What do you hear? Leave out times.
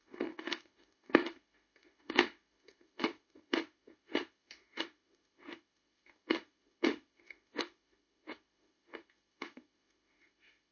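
Chalk coated with clay paste being bitten and chewed close to the microphone.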